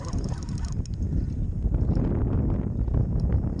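Wind rumbling on the microphone while a spinning reel is cranked to bring in a hooked fish, with a thin hiss from the reel during the first second and light clicks.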